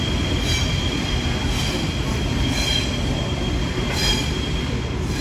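Double-deck electric suburban train rolling slowly around a curve, its wheels squealing against the rails over a steady rumble. A thin high squeal holds throughout, with louder squeals coming back roughly once a second.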